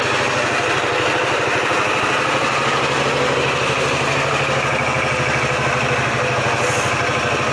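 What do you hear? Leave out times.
Kamco two-wheel power tiller's single-cylinder diesel engine running steadily as the tiller is driven across a layer of straw.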